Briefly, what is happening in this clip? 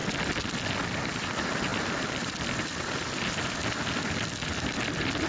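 Freefall wind noise rushing steadily over a helmet camera's microphone.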